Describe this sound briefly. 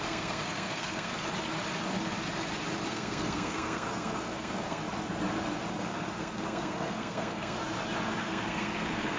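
Plastic waste crusher machine running, a steady loud mechanical din with no letup.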